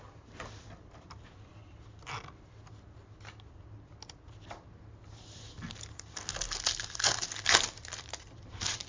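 Foil trading-card pack wrapper being torn open and crinkled by hand: a few faint taps at first, then a run of crinkling and tearing from about five and a half seconds in.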